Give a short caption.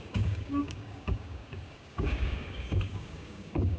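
Wooden gearing of a hand-cranked wooden model of a Leonardo da Vinci machine (a staved lantern gear and a toothed wooden wheel) clacking as the crank is turned.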